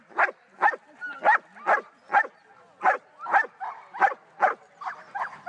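A black-and-tan shepherd dog barking over and over in a steady rhythm, about two barks a second, the last few barks a little weaker.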